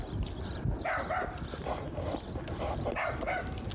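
A dog barking, a couple of short barks about a second in and another near the end, with wind rumbling on the microphone.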